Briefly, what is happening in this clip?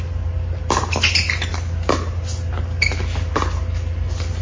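Pickleball rally.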